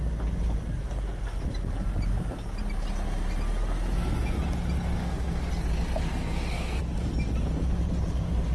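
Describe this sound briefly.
Bulldozer's diesel engine running steadily under load, a continuous low drone.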